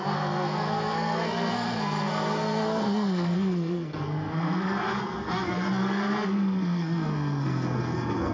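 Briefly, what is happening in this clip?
Rally car engines driven hard, their pitch climbing under full throttle and dropping at gear changes and lifts.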